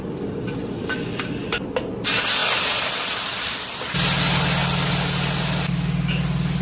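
Hot oil in a wok crackling with a few sharp pops, then a loud sizzle starting suddenly about one and a half seconds in as seasoning fries in the oil and is stirred with a spatula. About three and a half seconds in, a steady low hum joins.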